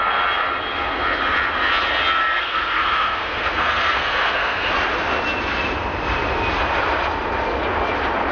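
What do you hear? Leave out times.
Two CFM56 turbofan engines of an Airbus A320-214 at takeoff power as the airliner rolls down the runway and lifts off: a loud, steady jet rush with an engine whine that slowly falls in pitch as the aircraft passes.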